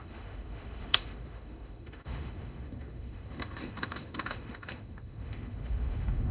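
Small clicks and taps of a model steam locomotive being handled on a wooden desk, with a fine metal tool prodding at its smokebox door. One sharper click comes about a second in, and a cluster of light clicks follows around three and a half to four and a half seconds in.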